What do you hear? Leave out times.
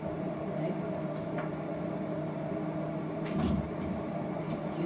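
Household knocks from setting a dinner table and handling kitchen things.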